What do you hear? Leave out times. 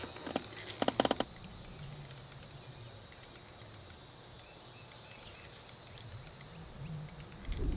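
Johnson Century spincast reel being cranked on retrieves, its gears giving long runs of fine, rapid clicks.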